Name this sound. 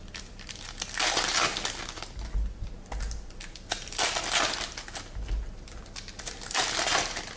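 card pack wrapper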